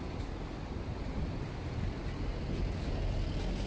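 Mountain stream rushing over rocks: a steady noise with a low rumble beneath it.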